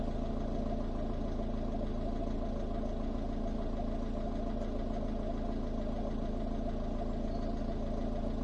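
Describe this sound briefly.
Car engine idling steadily.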